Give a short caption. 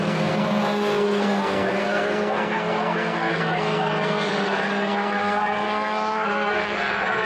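Roadrunner-class stock cars racing on a short oval, several engines running hard.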